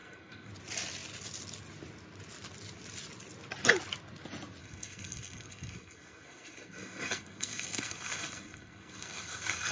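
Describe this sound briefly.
Plastic bubble wrap crinkling and rustling as hands unwrap hand-painted ceramic dishes.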